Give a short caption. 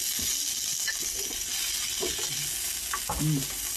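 Thin-sliced steak and asparagus sizzling on a hot tabletop stone grill, with scattered clicks of metal tongs turning the meat.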